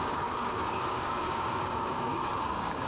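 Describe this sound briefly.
Milling machine running steadily while it drills holes in a metal part, with a continuous whine in the noise.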